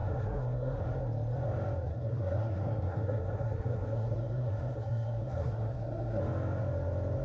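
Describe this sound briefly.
Side-by-side UTV engine running steadily under load as it drives a rough dirt trail, heard from on board.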